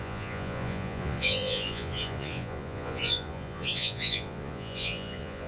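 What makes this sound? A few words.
bird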